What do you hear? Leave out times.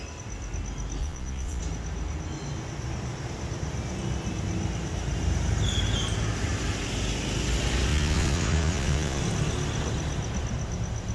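Outdoor street traffic rumbling steadily.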